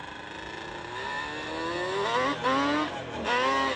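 A Yamaha sport quad accelerating hard toward the listener, its engine note climbing steadily and getting louder. It shifts up twice, with a sudden drop in pitch about two and a half seconds in and again about three and a half seconds in, then winds up again.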